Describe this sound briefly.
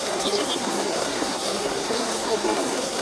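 Steady rushing outdoor noise with short high bird chirps now and then.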